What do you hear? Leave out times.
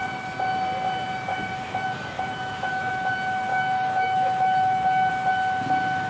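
Level crossing warning alarm sounding one steady unbroken tone, over the low running noise of a diesel locomotive approaching slowly.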